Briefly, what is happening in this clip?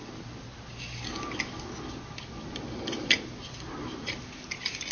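Scattered light clicks and short rustles of small hard objects being handled, in clusters with pauses between them.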